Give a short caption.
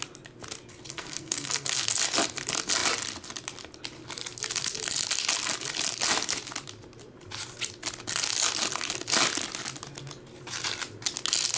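Foil trading card packs being torn open and crinkled by hand, the wrappers rustling in repeated irregular bursts.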